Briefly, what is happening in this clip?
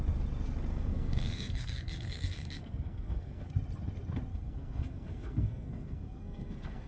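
A fishing boat's engine running steadily with a low rumble, with wind and water noise.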